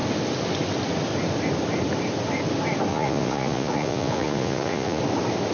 long grass blowing in the wind and the odd pheasant